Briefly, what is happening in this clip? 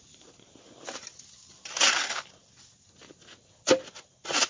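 Red plastic snow shovel scraping and digging into a heap of snow in a series of separate crunching scrapes.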